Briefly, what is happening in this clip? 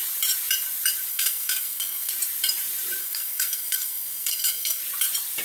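Mushrooms, onions and garlic sizzling in a frying pan with a steady hiss.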